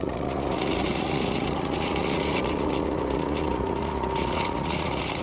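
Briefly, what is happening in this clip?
Go-kart engine running under throttle, heard from the driver's seat, its pitch shifting up and down with speed.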